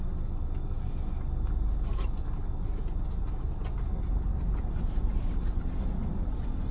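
Steady low vehicle rumble heard from inside a car's cabin, with a few faint mouth clicks from chewing and finger-licking.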